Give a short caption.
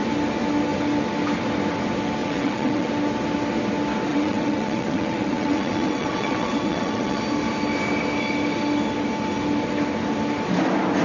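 Sawmill line running: a circular-saw canter's electric motors and the chain and roller conveyors make a loud, steady mechanical hum with a clatter of rolling machinery.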